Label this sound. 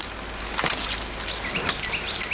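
plastic netting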